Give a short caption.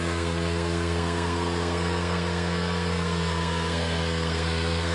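Ventrac 4520 compact tractor engine running steadily.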